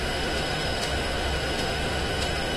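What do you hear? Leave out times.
Scattered faint clicks of a computer mouse and keyboard over a steady electrical hum and hiss.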